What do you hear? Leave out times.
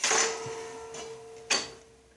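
Metallic clicks and clanks of a Snapper rear-engine rider's transmission shift parts being moved by hand into reverse.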